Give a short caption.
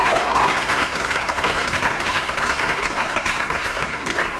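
Audience applauding.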